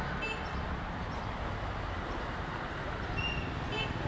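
Steady low rumble of motor traffic in a busy street, with a few short high chirps about half a second in and again near the end.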